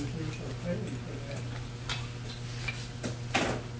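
Paper being handled: scattered small clicks and rustles of sheets, with one louder rustle near the end, over a steady low hum.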